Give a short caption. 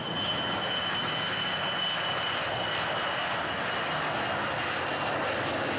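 Boeing 737-500's two CFM56-3 turbofan engines at takeoff thrust as the jet rolls, lifts off and climbs away. The noise is loud and steady.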